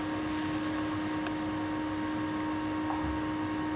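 Steady electrical hum with a faint hiss, the recording's background noise, broken by a couple of faint clicks.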